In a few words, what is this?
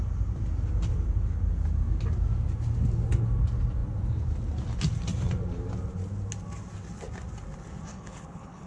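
PVC fittings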